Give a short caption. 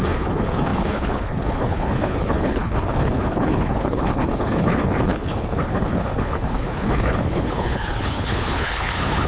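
Wind buffeting the microphone of a bike-mounted camera at racing speed, a steady loud rumble.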